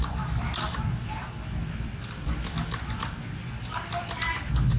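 Computer keyboard and mouse clicks: scattered, irregular single taps while text is deleted in a code editor, with a brief low rumble near the end.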